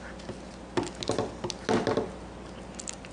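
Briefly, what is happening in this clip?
Irregular small clicks and rustles of insulated wires being handled and a plastic wire nut being twisted onto a wire splice by hand.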